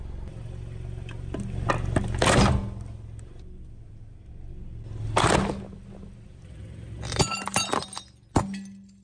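A vehicle's tyres rolling over brittle objects and crushing them, with the engine humming low underneath. There is a loud crunch about a quarter of the way in and another just past halfway. Near the end comes a quick run of cracking and glassy clinking, then one sharp snap.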